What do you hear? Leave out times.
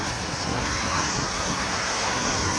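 Road traffic on a busy avenue: a steady wash of passing cars.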